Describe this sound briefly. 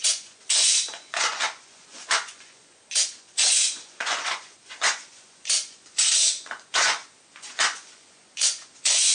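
Handling noise of a red-dot pistol in dry-fire draw practice: sharp clicks and short scrapes as it is drawn from and pushed back into a hard belt holster with gloved hands and the trigger is pulled on an empty gun.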